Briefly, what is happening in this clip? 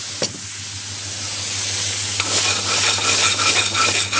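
Water poured into a hot pan of frying ginger-garlic and tomato paste.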